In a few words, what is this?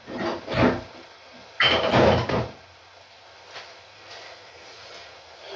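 drawer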